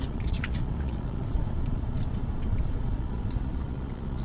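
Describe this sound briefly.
A person chewing a mouthful of Big Mac close to the microphone: scattered wet smacks and soft crunches of bun and shredded lettuce, over a steady low rumble.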